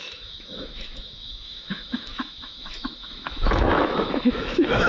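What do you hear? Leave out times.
A steady, high-pitched chirring of insects, typical of crickets in late summer.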